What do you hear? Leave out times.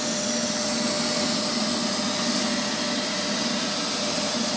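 Neato XV Signature Pro robot vacuum running on a tile floor: a steady, even machine noise with a constant hum.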